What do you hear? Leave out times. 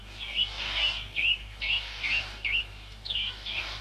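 Birds chirping.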